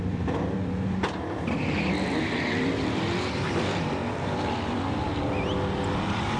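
Two Fox-body Ford Mustang drag cars pulling off the line, engines revving hard and rising in pitch as they accelerate, with a brief tire squeal about one and a half seconds in.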